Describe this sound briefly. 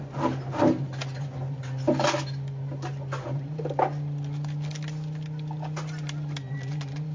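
Laptop parts being handled and taken apart.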